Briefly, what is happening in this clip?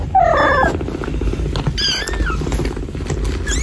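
Mother Maine Coon cat purring steadily while her two-week-old kittens nurse, with frequent short, high squeaky mews from the kittens, each rising and falling in pitch.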